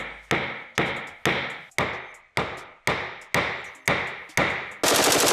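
Paintless dent repair tap-down: a plastic punch is struck against a car door's sheet metal in sharp, evenly spaced taps, about two a second, knocking down the high metal around a dent. Near the end a rapid burst of machine-gun fire cuts in.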